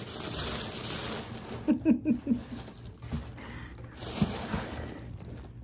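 Tissue paper crinkling and rustling as it is handled and pulled from a cardboard shipping box, in two spells: at the start and again about three and a half seconds in.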